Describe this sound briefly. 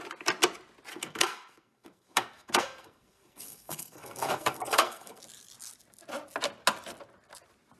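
Scattered clicks and knocks of a vacuum hose and its plastic parts being handled.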